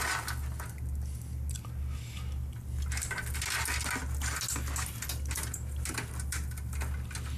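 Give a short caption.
Sleeved power-supply cables and their plastic connectors being handled and shifted inside a metal PC case.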